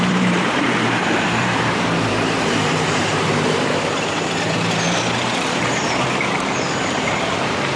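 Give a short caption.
Street traffic noise: a steady wash of passing vehicles.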